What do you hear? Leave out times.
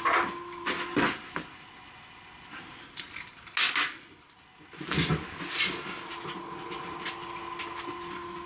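Objects handled and set down on a wooden work board: a scattered series of sharp knocks and clicks from a glass cylinder, metal calipers and birch log rounds, with a faint steady tone in the background in the later part.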